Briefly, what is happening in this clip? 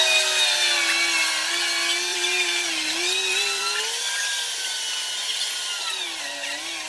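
Mobile boat travel lift driving across the yard with a sailboat hanging in its slings.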